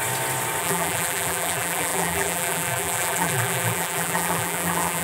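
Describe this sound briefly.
Aquarium water circulating and bubbling steadily, with fine bubbles streaming up through the tank, over a steady hum.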